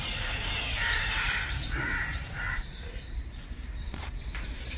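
Small birds chirping over outdoor background noise; about three seconds in this gives way to quieter room tone with a few faint clicks.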